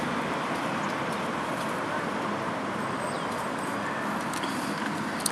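Steady outdoor background noise with no speech, and a couple of faint clicks near the end as the plastic toy truck's turret figure is handled.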